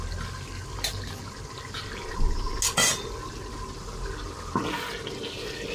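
Spoon stirring in stainless steel cooking pots on a stove, with sharp clicks of utensils against the pots: a pair of knocks about two and a half seconds in and single ones before and after. A soft hiss starts about four and a half seconds in.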